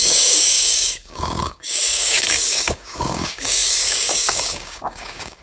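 A woman imitating snoring: three long, breathy snores, each about a second long, then fainter breathing that trails off.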